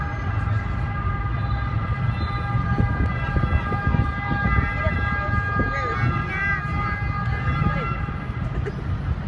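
Outdoor city noise: a low rumble of traffic with a steady, high, horn- or siren-like tone that holds for several seconds and fades out near the end. Faint voices come and go.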